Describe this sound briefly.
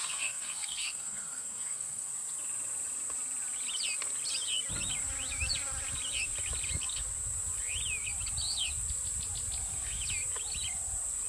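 Insects droning in one steady high tone.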